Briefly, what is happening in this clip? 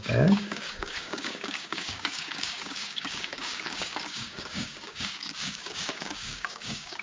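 A handheld trigger spray bottle squeezed rapidly and repeatedly, a long run of short hissing spritzes onto a sanded carbon-fibre panel.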